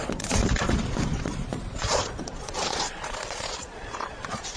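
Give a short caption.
Irregular knocks, scrapes and crunching as a door is worked and someone walks out over snow.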